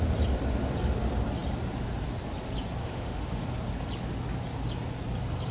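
A steady low rumble with faint, scattered short chirps of small birds, about a dozen, irregularly spaced.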